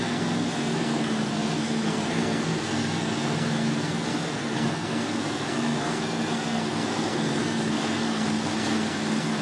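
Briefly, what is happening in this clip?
Light modified pulling tractor's engine running steadily at a fast idle.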